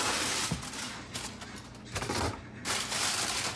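Aluminium foil crinkling as it is pressed and folded down over a bowl of dough. It is loud at first, eases off for a couple of seconds, then crackles again from about two and a half seconds in.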